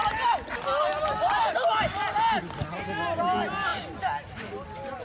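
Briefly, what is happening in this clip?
Voices of footballers and onlookers calling out across an outdoor pitch during play, heard at a distance and overlapping, with a few short thuds.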